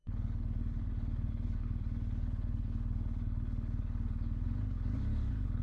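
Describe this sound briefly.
BMW R 1250 GS Adventure's boxer-twin engine running under way, heard from on board.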